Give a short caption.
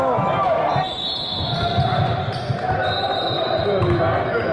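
Basketball game in a large gym: a ball bouncing on the hardwood court, sneakers squeaking several times, and players' and onlookers' voices echoing in the hall.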